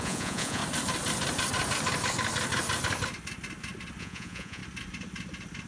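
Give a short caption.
A 7¼ inch gauge miniature live-steam locomotive working along the track with rapid exhaust beats, getting louder as it approaches and passes close.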